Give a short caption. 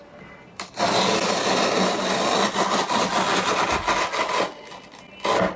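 Cardboard tear strip being ripped along the top of a shipping box.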